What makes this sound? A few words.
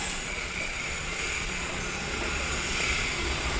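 subway train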